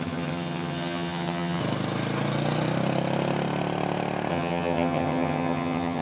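Engine of a side-by-side utility vehicle on rubber snow tracks, running as it drives past. It starts as a rapid, even pulsing, grows louder and steadier toward the middle, then fades as the vehicle moves away.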